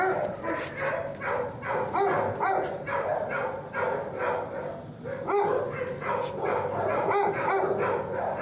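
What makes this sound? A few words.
dog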